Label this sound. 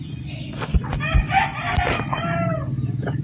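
rooster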